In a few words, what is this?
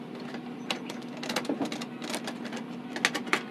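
hand tools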